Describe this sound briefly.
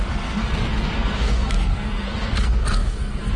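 Wind buffeting the microphone of a camera on a moving bicycle.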